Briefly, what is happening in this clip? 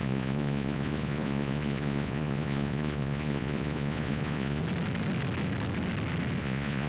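BA-810 hydrogen peroxide/kerosene liquid rocket engine in a static test firing, a steady, unbroken rush of noise at an even level throughout the burn.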